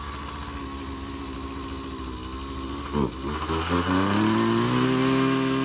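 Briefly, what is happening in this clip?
Husqvarna 129L 27 cc two-stroke string trimmer idling, revving briefly early on.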